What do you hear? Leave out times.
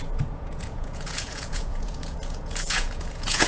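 Foil trading-card packs being torn open and crinkled by hand.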